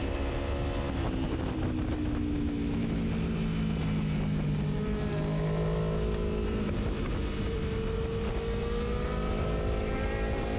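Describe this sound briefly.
Gabro Stage 3 tuned Aprilia Tuono V4 motorcycle engine under hard riding, its pitch climbing under acceleration and dropping off again several times.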